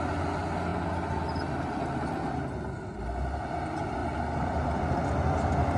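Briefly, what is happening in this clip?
Heavy diesel earthmoving machinery engine running steadily with a constant low drone.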